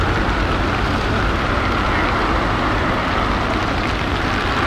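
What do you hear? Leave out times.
Steady rushing noise of wind buffeting the microphone and rain in a storm, deep and rumbling.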